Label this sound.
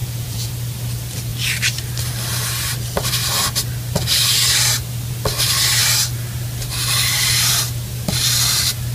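chalk on paper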